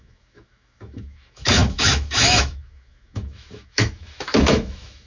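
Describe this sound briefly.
Clunks and scraping from hands and tools working on a grinder pump's discharge hose to get it loose, in uneven bunches of two or three strokes with gaps between.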